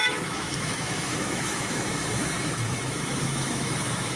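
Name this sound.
car horn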